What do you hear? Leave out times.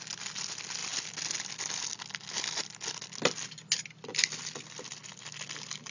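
Clear plastic packaging crinkling and rustling as it is handled.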